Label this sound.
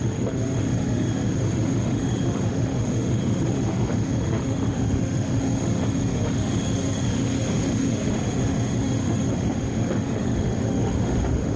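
diesel locomotive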